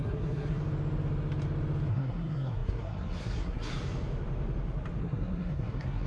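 A semi-truck's diesel engine runs under steady road rumble. About two seconds in, the even engine hum breaks up into a rougher rumble, and a second or so later there are two short hisses.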